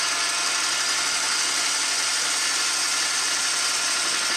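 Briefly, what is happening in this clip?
Metal lathe taking a cutting pass on a metal part: a steady machine whine with several held tones under a high hiss from the tool cutting.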